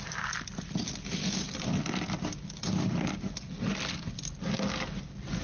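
Brittle flakes being crushed and stirred by hands: an irregular crinkly crunching and rustling of many small cracks, with two sharper, louder cracks in the last second or so.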